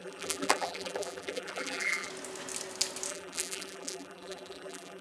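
Plastic squeeze bottle of ranch dressing being squeezed over diced potatoes in a glass bowl: scattered small clicks and a short squirting squeak about one and a half seconds in. A steady low hum runs underneath.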